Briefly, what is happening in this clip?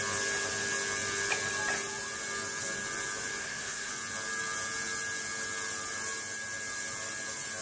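Submerged ultrasonic transducer running in a water-filled stainless tank, with water flowing over it.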